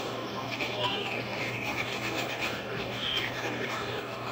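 Manual toothbrush scrubbing teeth: a faint, quick back-and-forth scratching.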